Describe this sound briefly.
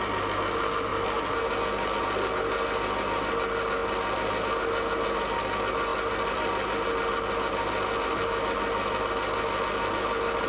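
Springlane Emma compressor ice cream maker running with a steady, even hum while its paddle churns the ice cream mix.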